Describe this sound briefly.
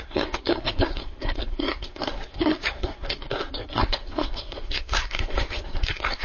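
Close-miked eating sounds: chewing and crunching of raw green vegetables, rice and spicy beef with young jengkol, with many short sharp mouth clicks throughout.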